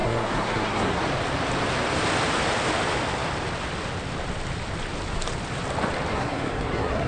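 Small ocean waves washing in through a gap between rocks and running up over wet sand: a steady rush of surf that swells about two seconds in.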